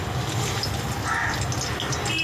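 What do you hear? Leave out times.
Garlic and green chillies sizzling in hot oil in a kadai.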